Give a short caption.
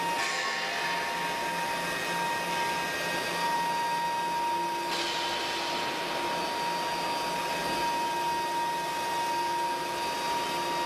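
Medium-frequency induction annealing equipment on a pipe welding line running: a steady high whine near 1 kHz over an even machinery hiss.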